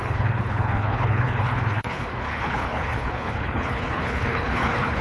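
Distant vehicle and urban background noise: a low engine drone for the first two seconds that stops abruptly, leaving a steady rumble.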